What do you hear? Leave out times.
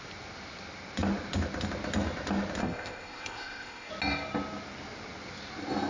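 Wire-mesh skimmer knocking and scraping against a steel cooking pot as boiled corn kernels are scooped out of the water: a string of metal clinks and taps.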